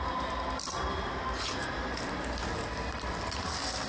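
Plastic shrink wrap crackling and tearing as it is worked off a cardboard trading-card box, in a few sharp crackles, the loudest about a second in, with denser crinkling near the end.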